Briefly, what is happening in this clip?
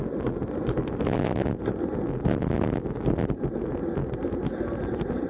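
Steady rush of wind over a bike-mounted camera's microphone while riding a road bike.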